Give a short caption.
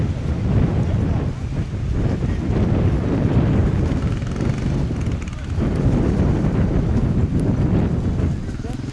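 Wind buffeting the camcorder microphone: a dense low rumble that swells and dips unevenly.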